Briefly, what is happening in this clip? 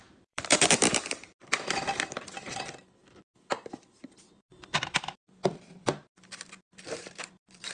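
Glass and plastic food containers and packaging being handled on a counter: a fast, irregular string of taps, clicks, knocks and rustles.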